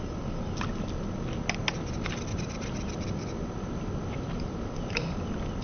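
Spinning fishing reel being cranked: a quick run of fine, even clicks for about a second and a half near the middle, with a few single clicks before and after, over a steady low rumble.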